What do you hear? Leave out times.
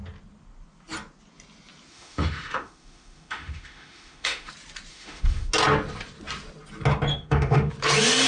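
DeWalt cordless drill drilling into a small metal bracket piece in two runs.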